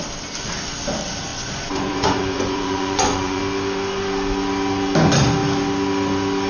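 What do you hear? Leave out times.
Sharp metal clanks from handling a stainless steel bulk milk tank's lid and fittings.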